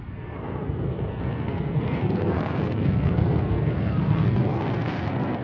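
Sukhoi Su-34's twin turbofan engines in flight: a loud, steady rush of jet engine and air noise that swells slightly after about two seconds.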